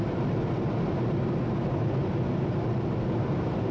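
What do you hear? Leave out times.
Car wash air dryers blowing hard on the car, a loud steady rush of air heard from inside the cabin, drying the windshield.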